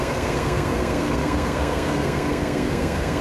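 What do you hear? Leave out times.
KTX-I high-speed trainset moving slowly past a station platform: a steady low hum over an even rumble of running gear.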